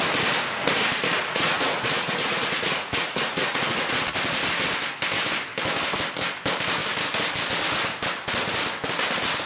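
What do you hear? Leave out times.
A long hanging string of red firecrackers going off in a rapid, continuous rattle of sharp bangs.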